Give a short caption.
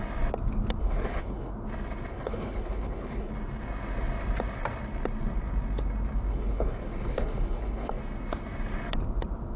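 Car cabin noise while driving: a steady low rumble of engine and tyres on the road, with scattered sharp clicks and knocks from the car.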